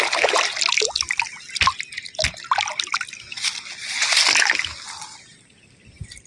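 Shallow river water splashing, sloshing and dripping in irregular short bursts with sharp little clicks, dying away about five seconds in.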